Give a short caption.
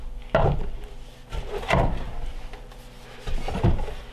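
Irregular wooden knocks and thumps as a slatted wooden crate is handled and set down on wood, over a faint steady hum.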